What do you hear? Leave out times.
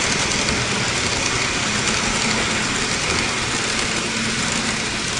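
N-gauge model train running along elevated viaduct track: a steady running noise of motor and wheels with a faint low hum, growing a little quieter as the train moves off.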